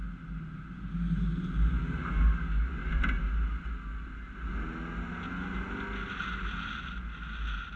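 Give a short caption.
2010 Honda CR-V driving along a road: steady engine and tyre rumble with road noise.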